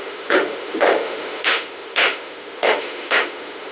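A man slapping his own arms with his hands, the way a wrestler slaps his muscles before a fight: six sharp slaps, about two a second.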